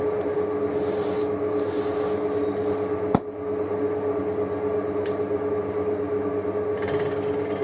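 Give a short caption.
Wood lathe running, a steady hum, with the rough noise of the spinning chestnut blank being worked by hand.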